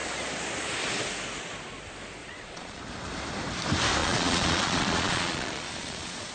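Ocean surf washing up a sandy beach, with a louder wave breaking and rushing in from about three and a half to five and a half seconds in. Wind buffets the microphone.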